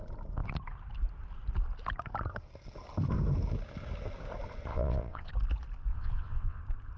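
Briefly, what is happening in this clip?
Water sloshing and gurgling close to the microphone, in irregular surges over a steady low rumble.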